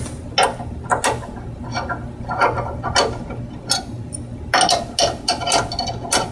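Hex key working screws loose from a metal stage brace: small, irregular metallic clicks and ticks, sparse and faint at first, then louder and about three a second from about four and a half seconds in.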